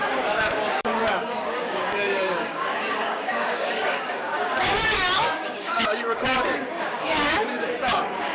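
Crowd chatter: many people talking over one another in a busy indoor room, with voices close to the microphone. A louder burst of voice comes about halfway through.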